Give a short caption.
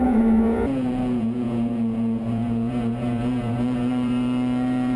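Racing car engine heard from inside the cockpit, loud, its pitch climbing and dropping again and again as the car accelerates and slows around the track.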